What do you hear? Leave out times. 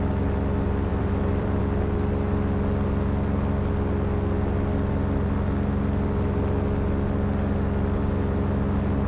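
Small aircraft's piston engine running steadily at cruise power, heard from on board, with a constant drone and rushing air noise.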